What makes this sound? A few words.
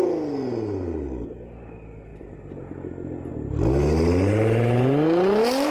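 car exhaust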